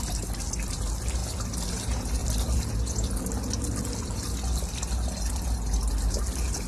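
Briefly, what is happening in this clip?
Gasoline trickling in a thin stream and dripping from a gas can's flexible pour spout into another plastic gas can, with many small drip ticks over a steady trickle.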